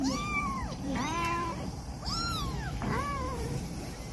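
Kitten mewing: about five short, high-pitched calls, each rising and falling in pitch, spaced about a second apart. The calls are faint.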